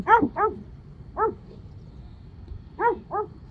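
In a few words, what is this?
dog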